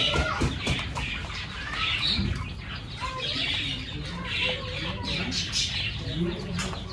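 Chickens clucking in short, scattered calls as they feed on grain, with small clicks among them.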